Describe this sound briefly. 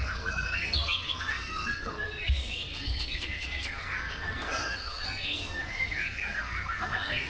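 Many caged songbirds singing at once in a songbird contest: dense, overlapping chirps, trills and whistles with no pause, over a low steady rumble.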